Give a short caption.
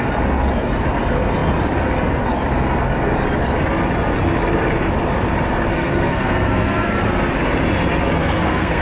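Motor and propellers of a 1:40-scale RC model catamaran ferry running steadily, heard through a camera mounted on the model: an even drone with a thin, constant high whine.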